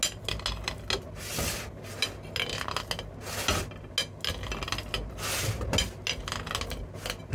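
A metal fork cutting through an eggplant omelette, scraping and clinking against a ceramic plate. Short clicks come throughout, with a few longer scrapes between them.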